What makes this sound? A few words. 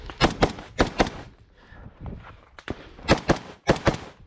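rifle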